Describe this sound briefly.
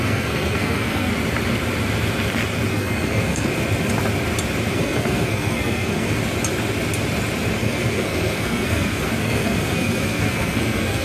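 Tempe and chillies stir-frying in a wok.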